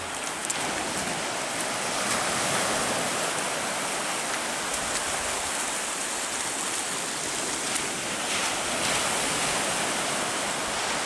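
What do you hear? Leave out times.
Surf breaking and washing up a sandy beach.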